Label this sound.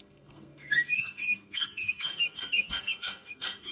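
chickens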